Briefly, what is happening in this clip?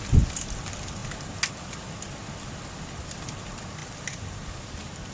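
Hail falling outdoors.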